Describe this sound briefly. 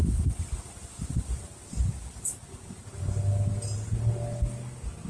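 Wind on the microphone: faint for most of the stretch.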